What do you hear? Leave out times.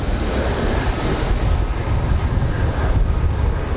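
Boeing 757 jet airliner's engines on landing approach.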